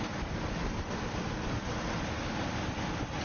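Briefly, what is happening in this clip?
Bizon Z056 Super combine harvester running steadily under load while cutting wheat, heard from the operator's seat. Its diesel engine and threshing machinery make a loud, constant noise with a steady tone running through it.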